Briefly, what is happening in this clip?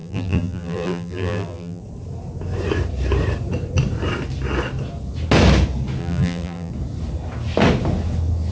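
Rolling pin rolling out laminated dough on a work table: a low rumble from the rolling.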